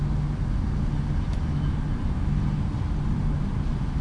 UniGardening HU Adlershof, Newtonstraße, Berlin, Germany - Noise pollution by chemistry building at uni gardening
Sitting on a bench in front of the green house with right ear to the chemistry building and left ear facing to the street.
Recorder: Tascam DR-05
Deutschland, 28 November 2021, 14:30